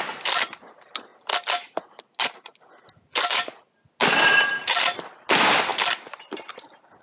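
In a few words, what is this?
shotgun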